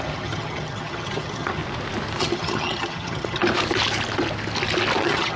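Pressure washer wand jetting water into a bucket of soapy water, churning and sloshing the suds, with louder splashes around three and a half and four and a half seconds in. A steady low hum runs underneath.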